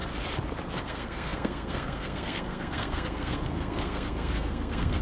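Wind noise on the microphone: a steady low rumble with a hiss over it, and faint, irregular taps of footsteps on tarmac.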